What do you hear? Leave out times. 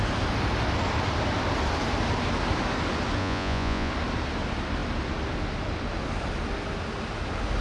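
Steady rushing street noise of traffic on a wet road, with no sirens sounding.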